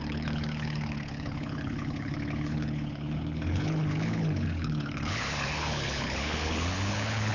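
Nissan Patrol off-roader's engine revving hard under load in mud, its pitch rising and falling again and again. About five seconds in, a loud rushing noise joins as the truck comes right up beside the microphone.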